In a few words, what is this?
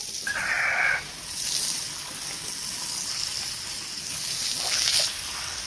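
water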